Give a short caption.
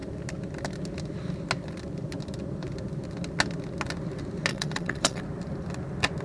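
Cast refractory-concrete batchbox rocket burner burning a firebox full of small construction timber: a steady low rumble of the fire drawing, with many sharp crackles and pops from the wood as it catches.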